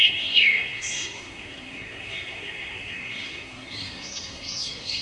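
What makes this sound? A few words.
bird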